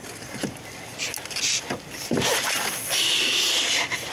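A spinning rod cast from a boat, with the reel handled. There is a swish about halfway through, then nearly a second of steady hissing.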